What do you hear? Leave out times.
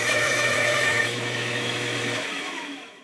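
Bandsaw cutting a mahogany spoon blank: the motor hums steadily under the blade's cutting noise, which grows louder in two stretches as the wood is fed.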